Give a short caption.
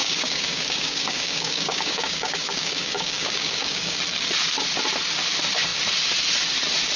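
Noodles sizzling in a metal pan over a wood fire, with a wooden utensil clicking and scraping against the pan as they are stirred and lifted.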